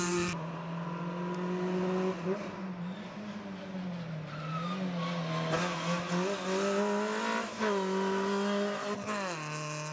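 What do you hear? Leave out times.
Small hatchback slalom race car's engine revving hard, its pitch rising and falling over and over as it accelerates and brakes between the cones.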